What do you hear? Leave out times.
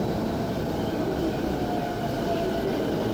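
JR E233-series electric train running at the station.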